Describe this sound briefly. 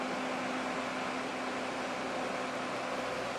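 Steady rushing of a river over rocks, with a faint steady hum from the diesel railcar set crossing the bridge.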